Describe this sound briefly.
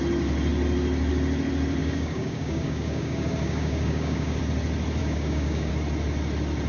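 Mercedes-Benz O305 city bus with its OM707 diesel engine, heard from inside the passenger cabin while under way: a steady low drone with engine notes that rise and fall as the bus speeds up and eases off.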